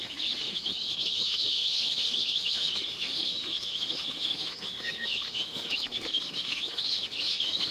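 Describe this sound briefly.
A large flock of baby chicks peeping all at once: a dense, unbroken chorus of many overlapping high chirps.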